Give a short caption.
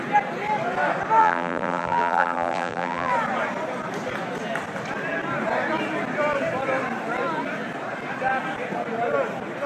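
Many people talking and calling out at once in a large hall, a continuous babble of overlapping voices with no single clear speaker.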